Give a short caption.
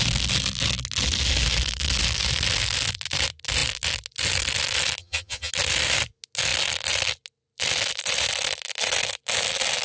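Hook-and-loop (Velcro) strips being scratched and ripped close to the microphone, a crunchy tearing in quick strokes broken by brief silent gaps.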